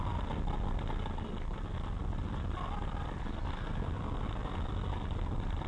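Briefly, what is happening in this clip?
Car rolling over cobblestone paving, heard from inside the cabin: a steady, dense low rumble from the tyres drumming on the stones, with a constant fine rattle.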